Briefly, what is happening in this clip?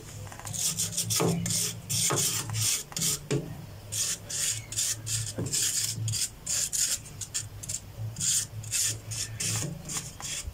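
Hand-sanding a rusty metal wire flower stand.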